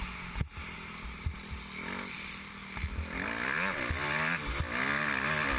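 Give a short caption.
Motocross dirt bike engine, heard from on board while riding, revving up and down again and again as the rider works the throttle and gears around the track. There are several quieter stretches off the throttle.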